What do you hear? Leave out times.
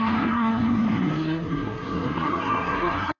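Cattle mooing and bawling, several cows and calves calling over one another in long calls, as the cows are sorted away from their calves for weaning.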